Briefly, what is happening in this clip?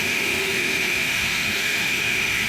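Large circular saw blade of an automatic cutting machine cutting through a precast concrete slab: a loud, steady high whine with hiss, over the low hum of the drive motor.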